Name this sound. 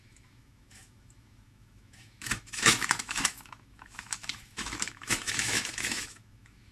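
plastic bag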